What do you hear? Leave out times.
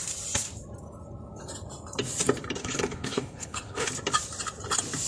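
Irregular metallic clinks and knocks from metal parts and tools on a car's front suspension as the lower control arm is worked free of the steering knuckle.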